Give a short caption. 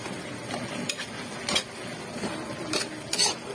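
Metal ladle stirring and scraping grated green papaya in a metal wok over a steady sizzle.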